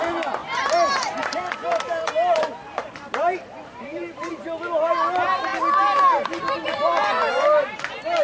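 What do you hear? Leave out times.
Voices shouting across a soccer field during play, overlapping and coming and going.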